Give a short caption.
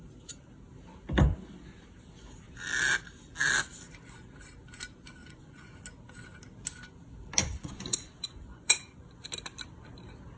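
Small metal faucet parts handled and set down on a rubber work mat while a faucet is taken apart.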